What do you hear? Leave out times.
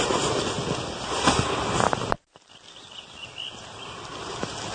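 Rustling and handling noise as someone moves through leafy bog plants, with scattered small clicks.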